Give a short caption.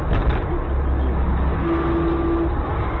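Car cabin road and engine noise recorded by a dashcam at highway speed, loud, steady and distorted, with a heavy low rumble.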